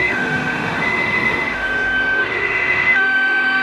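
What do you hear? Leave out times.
German two-tone emergency siren (Martinshorn) alternating between its two notes on an ambulance, fading as the vehicle drives away.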